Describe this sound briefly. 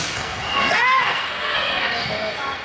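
Indoor volleyball rally in a large, echoing gym: sharp hits of the ball.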